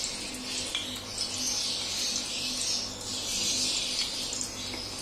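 Hot ghee sizzling softly in an aluminium kadhai around freshly added cardamom pods and seeds, a steady hiss that swells and eases, with a few faint crackles.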